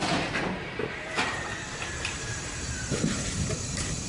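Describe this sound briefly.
Scattered clicks and knocks.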